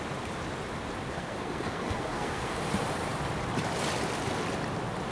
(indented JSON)
{
  "title": "蘭嶼鄉, Taiwan - sound of the waves",
  "date": "2014-10-29 08:06:00",
  "description": "sound of the waves\nZoom H2n MS +XY",
  "latitude": "22.07",
  "longitude": "121.51",
  "altitude": "17",
  "timezone": "Asia/Taipei"
}